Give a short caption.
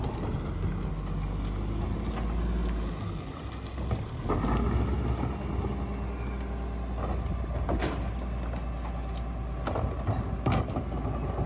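Diesel engine of a Mack MR rear-loader garbage truck running while the Leach packer compacts the load.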